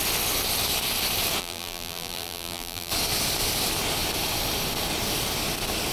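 Hot oil sizzling faintly and steadily in a stainless steel pan as marinated tofu blocks are set in to fry, easing off slowly.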